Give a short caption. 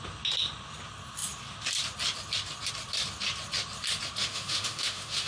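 Hand-twisted spice grinder grinding.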